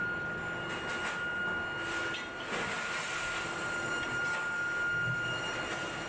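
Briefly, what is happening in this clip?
Steel hot-rolling mill machinery running: a steady high whine over a constant industrial din, with a few knocks as red-hot iron bars come onto the cooling bed.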